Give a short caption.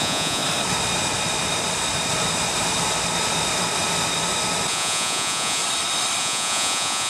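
F-35B Lightning II's F135 turbofan running on the ground: a steady jet roar with a high turbine whine.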